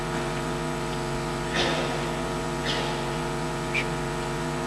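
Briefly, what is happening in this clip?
Steady electrical hum, a mains buzz with many overtones from the mosque's open microphone and loudspeaker system, with a few faint brief noises scattered through it.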